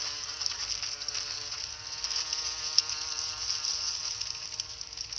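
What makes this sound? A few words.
insects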